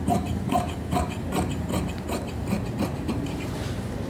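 Large tailor's shears cutting through cloth on a table: a steady run of snips, about two a second, that fades out over the last second or so.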